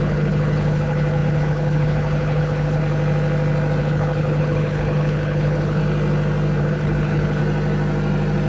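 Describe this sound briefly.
Kubota V3800T four-cylinder turbo-diesel generator sets running steadily at about 1500 rpm as one is synchronised to the other: a steady engine drone with a low hum.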